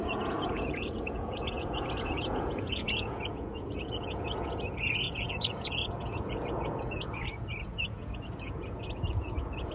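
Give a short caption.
A flock of two- to three-week-old chicks peeping continuously, many short high chirps overlapping.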